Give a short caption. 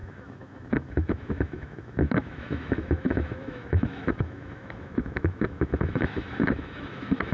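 Snowmobile riding along a groomed trail, heard from on board.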